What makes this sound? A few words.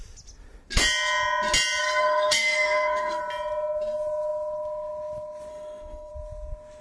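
bell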